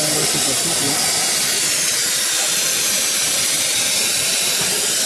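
Multiplaz 3500 water-fed plasma torch hissing steadily as it welds a metal pipe.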